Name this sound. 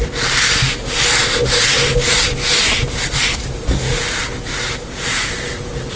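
whiteboard eraser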